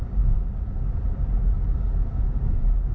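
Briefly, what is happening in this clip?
Steady low rumble of tyre and road noise heard inside a car's cabin as it drives slowly.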